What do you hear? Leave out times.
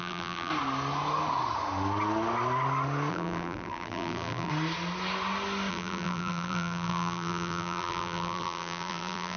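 Car engine revved hard while its tyres spin and squeal.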